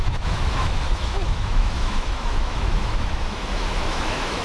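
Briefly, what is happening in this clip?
Wind buffeting the microphone over a steady hiss from a 10.25-inch gauge miniature steam locomotive approaching slowly with steam escaping near its cylinders.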